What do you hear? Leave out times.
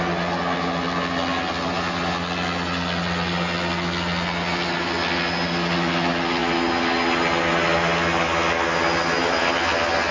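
Police helicopter hovering overhead.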